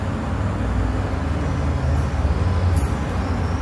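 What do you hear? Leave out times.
Long-haired ginger cat purring steadily, a low continuous rumble, while it lies in catnip.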